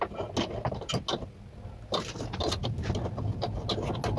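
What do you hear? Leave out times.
Light metallic clinks and scrapes of a long steel bolt being fed up through a towbar mounting bracket and chassis hole, with small scattered ticks of metal on metal.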